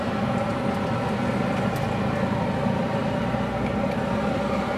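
Steady mechanical hum with several held tones over a low rumble and a hiss, unchanging throughout.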